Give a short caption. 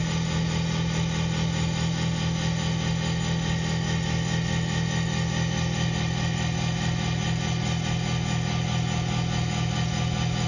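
Diamond-cut wheel lathe running steadily, spinning an alloy wheel as its cutting tool machines across the face.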